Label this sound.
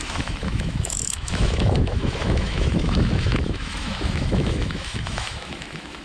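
wind noise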